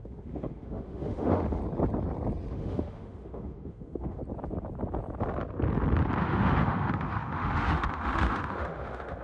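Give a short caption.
Wind buffeting the microphone.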